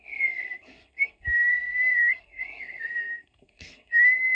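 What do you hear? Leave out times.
A person whistling through pursed lips, a wandering tune in short phrases with brief pauses between them, the pitch wobbling up and down.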